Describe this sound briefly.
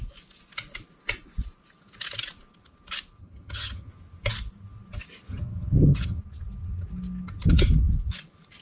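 Metal turbocharger parts being handled and bolted together by hand: irregular clicks and taps of bolts and the wastegate actuator bracket, with a small socket ratchet turning the bolts.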